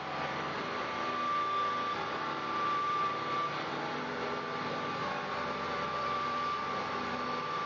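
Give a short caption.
Loud live punk rock band: distorted electric guitars and drums playing without vocals.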